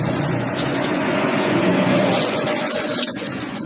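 Granules of TSP (triple superphosphate) fertilizer pouring from a plastic bag onto the soil, a steady hiss.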